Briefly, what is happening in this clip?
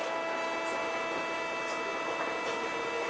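Tokyo Metro 8000 series train's armature chopper control (Mitsubishi thyristor chopper) whining with several steady pitches, heard from inside the car directly above the chopper unit.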